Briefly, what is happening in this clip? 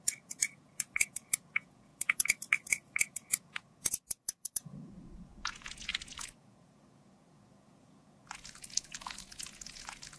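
A glass stirring rod clinking against the wall of a small glass beaker while red liquid lip colour is stirred.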